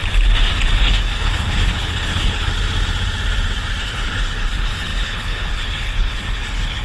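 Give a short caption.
Wind rushing over the microphone and the low drone of a Honda Africa Twin DCT's 998 cc parallel-twin engine while riding.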